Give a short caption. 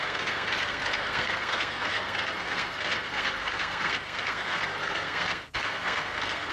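Textile mill machinery running.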